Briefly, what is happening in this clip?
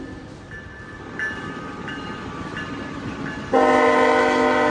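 Multi-note train horn sounding.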